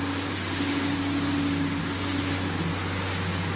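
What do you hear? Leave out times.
HRB-1200 single facer corrugated cardboard rewinder line running: a steady, loud machine hum with several low drone tones under a noisy whirr.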